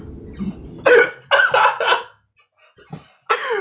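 A man laughing hard in several short, breathy bursts, with a pause before a last burst near the end.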